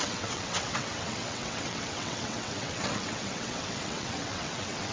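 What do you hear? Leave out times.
Rushing floodwater torrent: a steady, loud rushing noise of fast muddy water pouring down a street.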